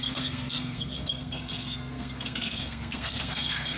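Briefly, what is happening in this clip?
Takoyaki cooking at a street stall: metal utensils clicking, clinking and scraping against the takoyaki pan, with faint frying. Underneath runs a steady low hum and a high, fluttering whine from stall equipment.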